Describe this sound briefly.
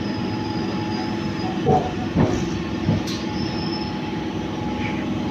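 Two electric multiple-unit local trains running side by side at speed: a steady rumble of wheels on rail under a continuous whining tone.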